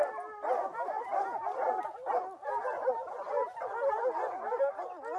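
A pack of bear hounds baying and barking together at the foot of a tree, a dense overlapping chorus: the hounds have the bear treed.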